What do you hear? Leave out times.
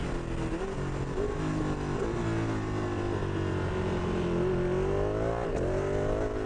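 Sport motorcycle with an SC Project exhaust under hard riding: the engine note climbs in pitch and drops several times as it accelerates and shifts gear with its quick shifter.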